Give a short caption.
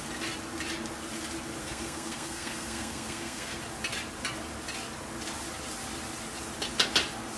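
Metal ladle stirring and scraping in a steaming wok over a commercial wok burner, with sizzling and a steady burner hum underneath.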